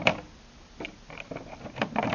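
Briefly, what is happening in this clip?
Plastic Hexbug Nano toy robots clattering as they are handled and set down on a table, in four short runs of clicks and knocks.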